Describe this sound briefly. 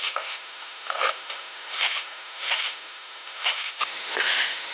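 Kitchen vegetable prep: a hand vegetable peeler scraping strips off a squash in many short strokes, amid clicks and knocks of produce and utensils being handled.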